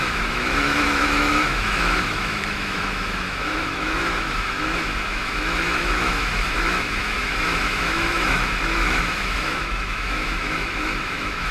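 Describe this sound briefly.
Honda TRX450R quad's single-cylinder four-stroke engine running as it is ridden along a dirt track, its pitch rising and falling over and over with the throttle.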